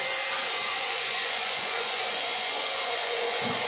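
A steady rushing noise like airflow, holding an even level throughout with no breaks.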